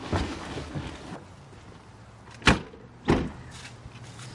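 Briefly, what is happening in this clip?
Doors of a Jeep Wrangler opened and shut as the occupants get out.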